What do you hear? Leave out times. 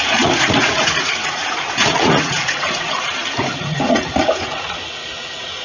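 Toilet flushing.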